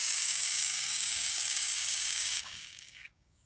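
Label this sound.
aerosol can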